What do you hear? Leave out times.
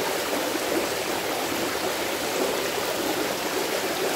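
Shallow rocky creek trickling over stones, a steady rush of water.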